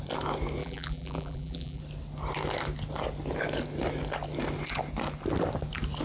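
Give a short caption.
Close-miked chewing and biting of meat-and-rice stuffed green peppers, with wet mouth clicks and smacks throughout and a few louder moments. A steady low hum runs underneath.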